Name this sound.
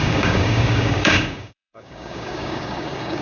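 RC boat motor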